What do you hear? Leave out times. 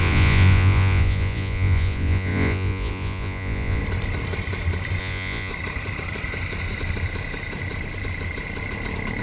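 Dirt bike engine running under way on a trail ride, steady for most of the time.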